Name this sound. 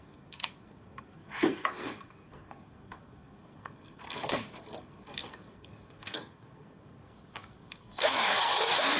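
cordless drill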